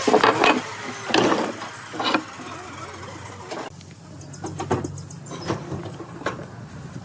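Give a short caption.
Wooden boards and a steel square knocking against a wooden workbench as timber is handled and marked.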